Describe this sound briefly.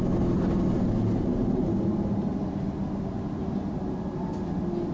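Interior of an Alstom Comeng electric suburban train under way: a steady rumble of wheels on rail and traction motors with a faint steady whine.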